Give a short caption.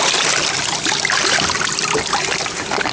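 Water splashing and sloshing around a scuba diver at the side of a boat as he surfaces and hands up his camera housing.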